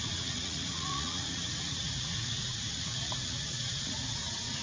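Steady outdoor background hiss with a low rumble underneath, and a faint short chirp about a second in.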